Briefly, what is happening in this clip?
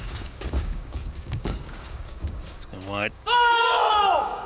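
Badminton rally.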